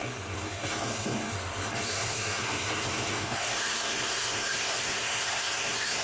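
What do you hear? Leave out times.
Automatic assembly and screw-fitting machine running through its cycle.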